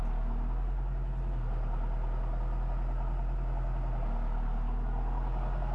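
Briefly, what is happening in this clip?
Valtra tractor's diesel engine burbling steadily at low revs.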